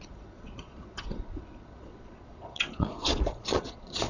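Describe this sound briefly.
Close-miked chewing and crunching of crispy chicharon bulaklak (deep-fried pork intestine) and pork sisig, with irregular sharp crunches and wet mouth sounds.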